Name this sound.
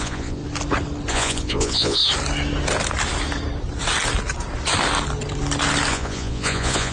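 footsteps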